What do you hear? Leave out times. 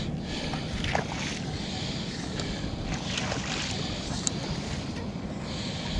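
Steady wind rumbling on the microphone.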